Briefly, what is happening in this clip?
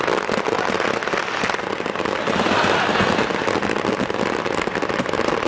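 A fireworks display going off all at once: a dense, unbroken barrage of bangs and crackling, the whole display fired together by a technical hitch.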